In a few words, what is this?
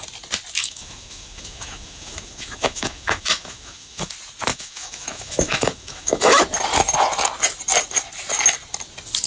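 sprinkles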